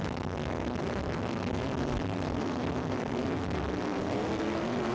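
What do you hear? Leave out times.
Winged open-wheel race car's engine heard from the in-car camera, its pitch rising and falling several times as the driver gets on and off the throttle around the track, over a constant rush of noise.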